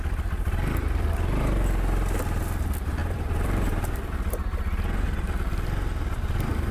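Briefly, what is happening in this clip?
Bajaj Pulsar NS200's single-cylinder engine running under varying throttle as the motorcycle is ridden slowly over rough dirt, with a few knocks from the bike over the bumps.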